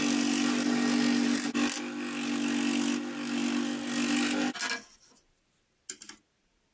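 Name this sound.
sanding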